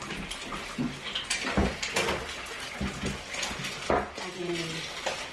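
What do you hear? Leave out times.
Kitchen clatter of dishes and utensils being handled: scattered clinks and knocks.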